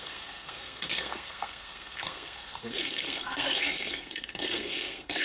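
Crickets frying in a steel wok: a steady sizzle, with a metal spatula stirring and scraping against the pan. A sharp knock of the spatula on the wok comes about half a second in, and the scraping strokes come thicker in the second half.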